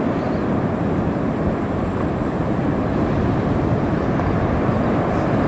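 Steady wash of ocean surf on a rocky shore, an even noise without distinct events.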